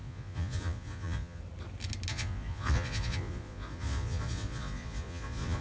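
Budgie gnawing on a mineral block, its beak scraping and nibbling in faint quick clusters of scratchy clicks, with one sharper knock about three seconds in.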